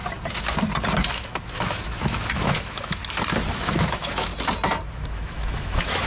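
Hands rummaging through rubbish in a bin, shifting cardboard, plastic bags and a wooden board, giving a run of irregular knocks, clatters and rustles.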